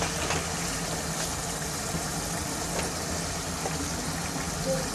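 Meat curry sizzling steadily in its masala in a metal pan: an even hiss with a few faint ticks.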